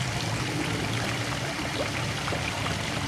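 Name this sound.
fountain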